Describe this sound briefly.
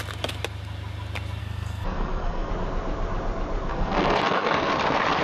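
Car tyres rolling over and crushing small objects in a run of separate clips: crackling and crunching of plastic and packaging, broken by sharp cracks and pops.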